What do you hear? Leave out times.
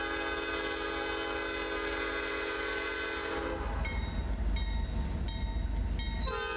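Five-chime Nathan P5 air horn on a Norfolk Southern AC44C6M diesel locomotive sounding the long, long, short, long grade-crossing signal.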